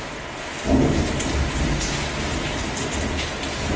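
Steady rain falling on window glass, then about a second in a sudden loud thunderclap that rolls on as a low rumble, swelling again near the end.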